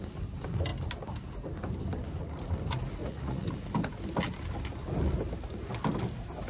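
Steady low rumble aboard a small boat at sea, with a handful of sharp knocks and clicks scattered through it.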